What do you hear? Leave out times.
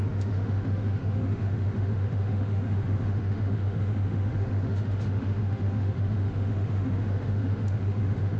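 Washing machine running, heard from a GoPro inside the drum: a steady, loud low hum and rumble that does not let up.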